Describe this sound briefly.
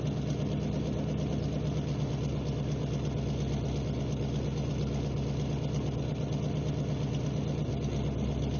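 Muscle car engine idling steadily in a large room, with a low-pitched tone.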